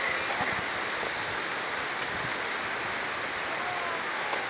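Steady rushing of flowing water, a continuous even hiss.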